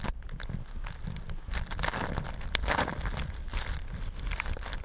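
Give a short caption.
Typhoon eyewall wind buffeting the microphone with a constant low rumble, while driving rain and spray crackle against the camera and waves slosh against the concrete seawall.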